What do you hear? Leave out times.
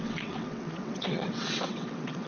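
Boston Terrier mouthing at a hand that holds its muzzle: soft scattered mouth clicks and a few short breathy snuffles.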